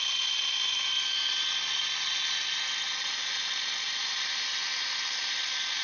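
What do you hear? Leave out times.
Graco TC Pro cordless airless paint sprayer running, its pump forcing the storage antifreeze out: a steady hiss of fluid with a thin, even motor whine.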